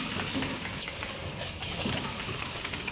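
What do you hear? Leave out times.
Rotary stand-up pouch packing machine running.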